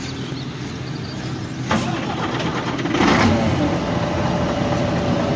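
Heavy diesel engines of farm tractors and a truck running steadily. There is a sharp knock about one and a half seconds in and a louder rush of noise about three seconds in, after which a steady whine joins the engine hum.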